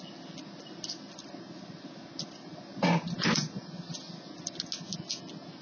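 Fingers handling an HP 6530b laptop keyboard and its ribbon cable make scattered small plastic clicks and taps. Two louder scuffs come in quick succession about two and a half seconds in.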